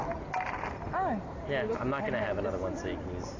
london fields postmove
love of annas laughter